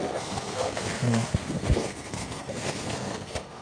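Crinkling, rustling handling noise with many fine clicks, from food being handled on the counter, with two dull knocks around the middle and a brief low murmur just over a second in.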